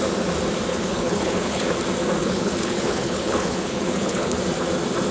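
Fire burning in the firebox of a Logika III solid-fuel boiler: a steady rushing noise with a low hum, and a few faint crackles now and then.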